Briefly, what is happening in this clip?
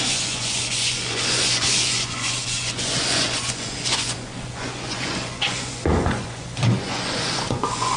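Cloth rag rubbing oil into a wooden cutting board, faint back-and-forth wiping strokes.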